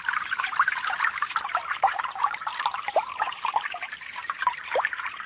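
Babbling stream water, trickling with many small, quick bubbling gurgles.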